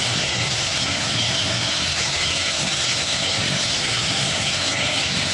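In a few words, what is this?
frying food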